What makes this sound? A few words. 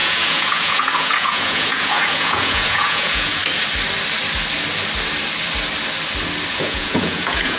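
frying food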